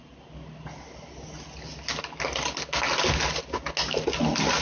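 Ration packs being handled: a quick, irregular run of crinkles, taps and clicks from foil and plastic packaging, starting about two seconds in.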